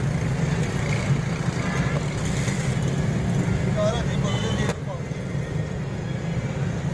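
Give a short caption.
Roadside street noise: a steady low rumble of passing traffic with indistinct voices mixed in.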